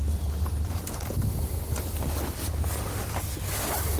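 Light handling noise as a metal pin is slid into a layout blind's door frame: a few faint clicks and a small thump about one and a half seconds in, with fabric rustling, over a steady low hum.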